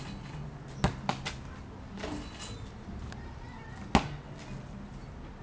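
A basketball hitting the backboard and bouncing on a concrete patio: a sharp thud at the start, three quick bounces about a second in, and the loudest impact about four seconds in.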